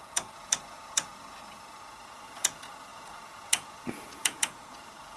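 Stitch-size dial on an SK 280 knitting machine carriage clicking through its detents as it is turned by hand: about eight sharp, separate clicks at uneven intervals.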